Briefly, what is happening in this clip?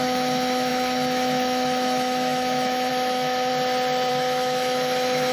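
Spindle of a homemade CNC router running with a steady whine while a very small bit carves a 3D relief into pine on the finishing pass.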